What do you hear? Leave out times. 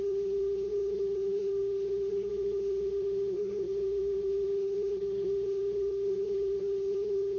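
A steady line-up reference tone at the head of a videotape, one unbroken mid-pitched tone over low hum and tape hiss. It cuts off suddenly, leaving only the hum and hiss.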